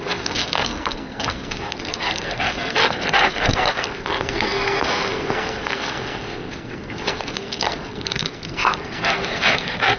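A dog panting hard from running after a frisbee, with scattered rustles and small knocks of movement over grass and dry leaves.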